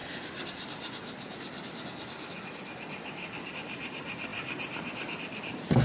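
Coloured pencil shading on paper with quick, even back-and-forth strokes, a faint scratchy rubbing.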